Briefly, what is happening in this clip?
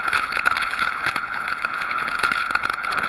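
Storm wind and rain rushing over a camera mounted outside a moving pickup truck in a hurricane: a loud, steady, unbroken hiss with no engine note standing out.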